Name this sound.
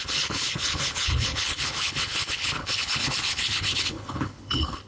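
paintbrush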